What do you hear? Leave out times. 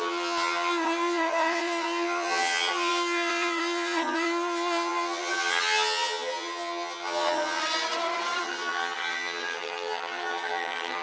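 Mercedes Formula One car's V8 engine at high revs, its pitch swinging up and down with throttle and gear changes.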